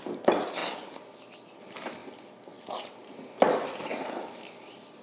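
Wooden spoon stirring thick muffin batter with frozen blueberries in a glass mixing bowl: soft scraping and squishing with a few sharp knocks of the spoon against the bowl, one early, one just under half a second in and one about three and a half seconds in.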